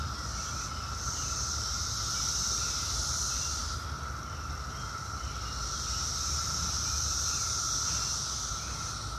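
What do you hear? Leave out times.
Brood X periodical cicadas, a few stragglers out of step with the main emergence, trying to chorus.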